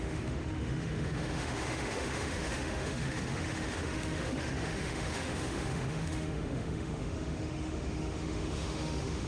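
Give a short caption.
Steady rush of the fast-flowing Rhine river, with wind buffeting the microphone.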